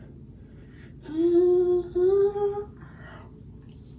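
A woman humming two held notes, the second a little higher and gliding slightly upward, lasting just under two seconds.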